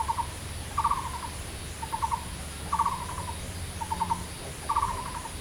Frogs sound, Bird calls, In the woods
Zoom H2n MS+XY
10 June 2015, ~12:00